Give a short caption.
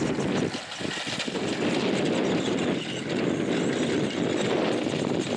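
Radio-controlled Tamiya Bullhead monster truck driving over grass: its electric drive whines, rising and falling with the throttle.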